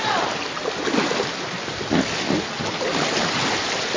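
Sea water sloshing and lapping against an inflatable kayak as it is paddled, a steady watery wash.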